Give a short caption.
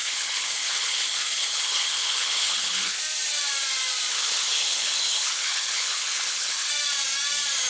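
Angle grinder with an abrasive disc sanding and shaping a curved wooden railing piece: a steady grinding rasp over the motor's whine, which rises and falls as the disc is pressed into and eased off the wood.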